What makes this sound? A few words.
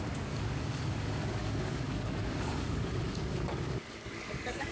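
engine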